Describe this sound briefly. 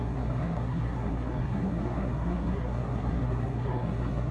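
Steady low machine hum with a constant rumble underneath, unchanging throughout.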